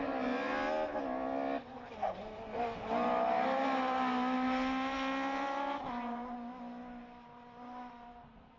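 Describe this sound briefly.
Rally car engine at full throttle, revving up in rising runs through the gears and dropping between them.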